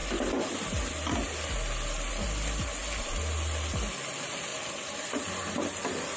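Onions, green chillies, tomatoes and fresh herbs sizzling in hot oil and ghee in a pressure cooker pan, stirred with a wooden spatula that knocks and scrapes against the pan a few times.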